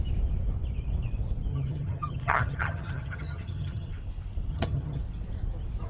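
A dog barks twice in quick succession about halfway through, over a steady rumble of wind on the microphone. A single sharp click follows a couple of seconds later.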